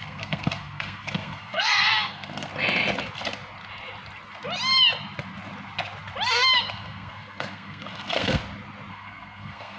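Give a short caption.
Young kittens mewing.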